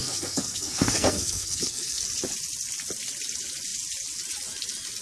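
Water from a garden hose running through the outboard's flushing attachment and splashing onto a wet floor: a steady hiss, with a few light knocks in the first couple of seconds.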